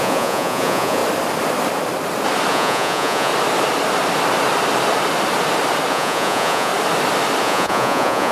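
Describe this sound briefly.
Mountain stream and waterfall rushing steadily over boulders into a rocky pool.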